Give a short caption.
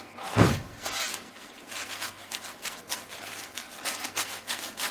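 Cloth rubbing along a freshly painted wooden stick in repeated short wiping strokes, taking off the excess paint.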